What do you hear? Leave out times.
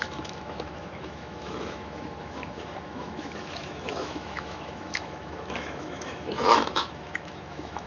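Close-up eating sounds of two people: slurping cheesy Maggi instant noodles, chewing and smacking lips, with small clicks of forks on a metal tray.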